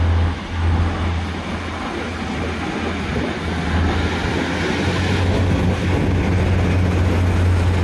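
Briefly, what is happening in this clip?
Northern Class 156 diesel multiple unit approaching and passing.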